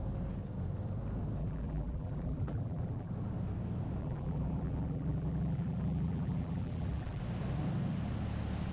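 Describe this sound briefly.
Khlong Saen Saep canal boat's diesel engine running with a loud, steady low drone, heard from on board.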